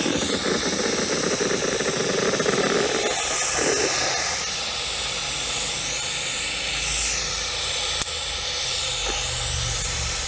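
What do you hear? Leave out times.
Paint spray gun hissing steadily as it sprays black paint onto a small two-stroke engine's recoil starter cover.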